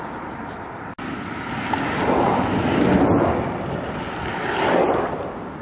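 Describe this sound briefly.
Racing recumbent trikes passing close by on a tarmac track: a rush of tyre and air noise that swells and fades several times, the last pass the closest and sharpest.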